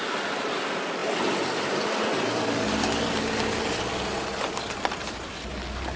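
A car driving along a road: a steady hiss of tyre and road noise, with a low engine rumble coming in about halfway through.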